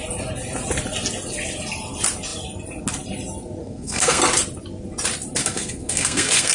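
Small metal engine parts being picked up and handled on a workbench: a few light clicks, with rustling stretches in the second half.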